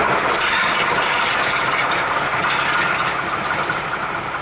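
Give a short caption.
VT 08 diesel multiple unit passing close by and running away along the track, with a rush of engine and wheel noise that fades steadily as it recedes.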